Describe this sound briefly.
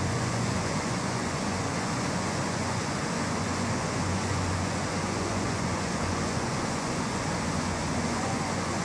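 Steady, loud rush of a river in flood pouring through whitewater rapids.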